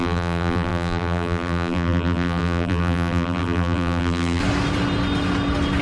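Steady mechanical drone with a low hum throughout; a second, slightly higher hum joins about one and a half seconds in.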